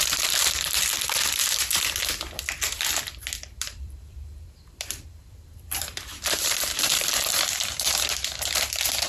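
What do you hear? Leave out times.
Plastic KitKat wrapper crinkling as it is handled and tipped up to the mouth. The crinkling is nearly continuous.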